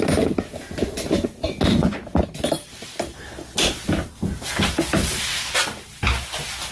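Handling noise as a small dog is carried over and lowered into a bathtub: irregular knocks, bumps and rustling, with a heavier low thump about five and a half seconds in.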